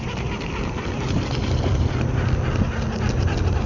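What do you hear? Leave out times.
Wind rumbling on the microphone of a camera aboard a kayak, with water lapping at the hull and scattered clicks and knocks from handling a baitcasting rod and reel.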